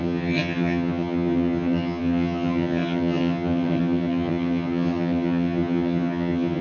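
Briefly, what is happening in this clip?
Steady cabin drone of a Boeing 737 on approach: jet engine and airflow noise heard inside the cabin. Faint passenger voices come through it at times.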